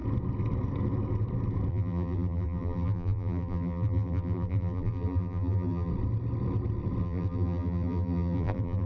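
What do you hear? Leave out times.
Steady low rumble of wind and rolling vibration picked up by a handlebar-mounted GoPro on a bicycle riding over brick pavers.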